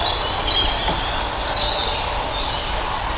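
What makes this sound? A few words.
ambience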